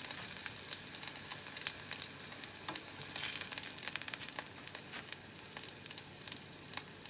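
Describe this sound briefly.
Hot oil sizzling and crackling in a frying pan with fried vegetable residue.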